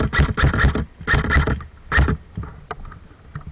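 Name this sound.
knocks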